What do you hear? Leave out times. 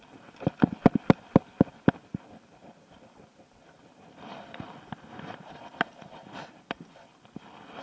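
A baitcasting reel being handled and cranked on a fishing retrieve: scattered sharp clicks and rattles.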